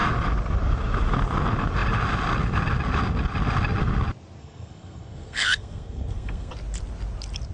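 Wind rushing over a camera carried on a flying golden eagle's back for about four seconds, cutting off abruptly. Then one short, sharp, high call from a collared pika, followed by a few faint high chirps.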